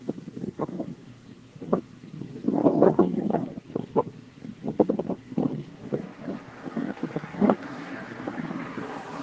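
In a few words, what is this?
wind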